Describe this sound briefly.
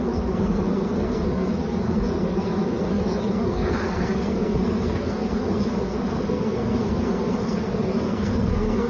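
Honeybee swarm in flight, the massed wingbeats of thousands of bees making a steady, even hum: a swarm on the move, settling into a new home in a bait hive.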